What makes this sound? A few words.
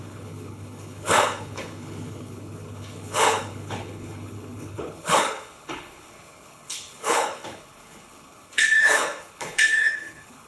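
breathing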